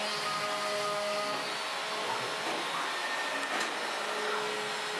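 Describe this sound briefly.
BZT PFE 1500-PX CNC router running a milling job: a steady motor rush.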